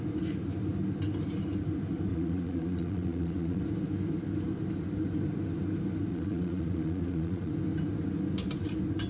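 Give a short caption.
A metal spatula clinking and scraping against a steel wok now and then as stir-fried crab pieces are scooped out onto a plate, over a steady low rumble.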